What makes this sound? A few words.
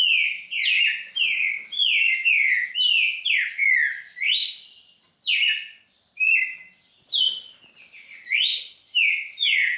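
songbird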